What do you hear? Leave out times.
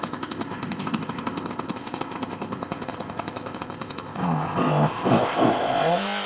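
Echo CS-3510 two-stroke gas chainsaw running at high revs while cutting into the trunk of a dead tree. Its engine pitch rises and sags several times as it is throttled up and bites into the wood.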